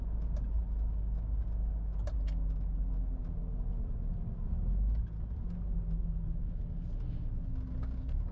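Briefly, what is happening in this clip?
Heavy truck's diesel engine running on the road with road noise, its pitch rising and falling as the speed changes. A few sharp clicks and rattles come through it.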